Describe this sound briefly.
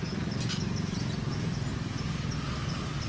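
Motor scooter engine running steadily as it rolls slowly along, a constant low rumble.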